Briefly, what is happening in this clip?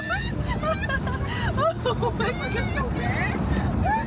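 Excited voices calling out and laughing inside an SUV's cabin, over the steady low rumble of the vehicle driving on a rough dirt road.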